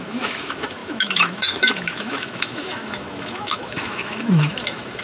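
Chopsticks clicking against a ceramic bowl, with chewing in between. The sharpest click comes about one and a half seconds in.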